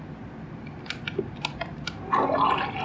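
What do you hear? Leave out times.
A few light clicks.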